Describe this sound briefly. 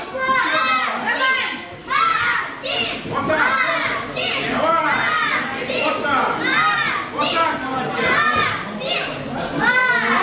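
A crowd of children shouting together, many high voices overlapping without a break.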